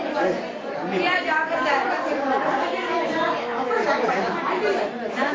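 A crowd of women's voices chattering at once, several talking over one another, with the echo of a large hall.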